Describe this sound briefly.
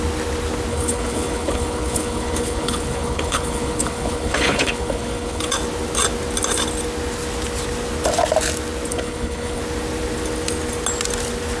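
A metal spoon scraping and clinking against the pot rim and gritty potting mix, in irregular small ticks and scrapes, as soil is packed in around a succulent being repotted. A steady faint hum runs underneath.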